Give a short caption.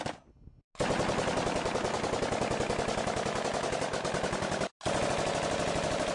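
Belt-fed machine guns firing long, continuous bursts of automatic fire. There are separate strings of fire with short breaks between them.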